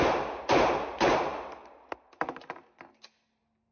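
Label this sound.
pistol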